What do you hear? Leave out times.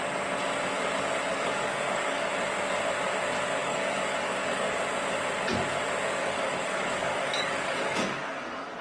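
Metal lathe running steadily with a bronze tube spinning in the chuck: a loud, even whir with a high whine.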